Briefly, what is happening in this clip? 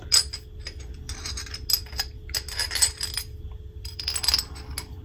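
Metal parts of a folding survival shovel clinking and clicking against each other as its threaded handle sections and knife blade are handled and screwed together: a scatter of sharp clinks in small clusters.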